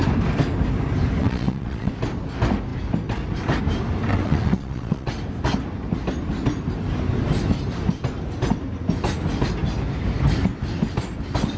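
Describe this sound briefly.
Crude-oil tank wagons of a freight train rolling past close by: a steady low rumble with a continual clickety-clack of wheels over the rail joints.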